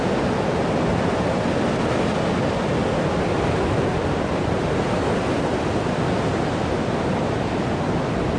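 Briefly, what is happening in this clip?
Heavy Pacific surf surging and churning over a rocky shoreline and through a narrow sea chasm: a steady, loud rush of water noise with no clear breaks.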